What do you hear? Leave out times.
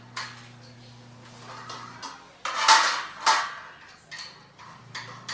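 Metal parts and hardware of a flat-pack computer table clinking and tapping while being handled and fitted together.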